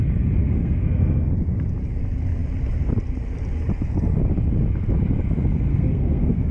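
Wind buffeting the camera microphone as a mountain bike descends a dirt trail at speed, with tyres rolling over the dirt and scattered rattles and knocks from the bike over bumps.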